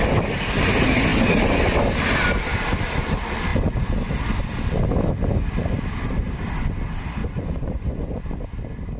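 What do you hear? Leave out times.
Vande Bharat Express electric trainset sounding its horn in one long continuous blast as it approaches at speed.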